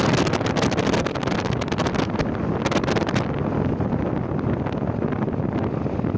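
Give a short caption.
Wind rushing and buffeting over the microphone of a moving vehicle, with the vehicle's running noise underneath.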